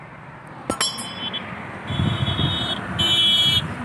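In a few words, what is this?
car horn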